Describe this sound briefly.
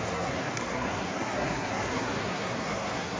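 The South Santiam River rushing over its rocky bed in shallow riffles, a steady wash of moving water.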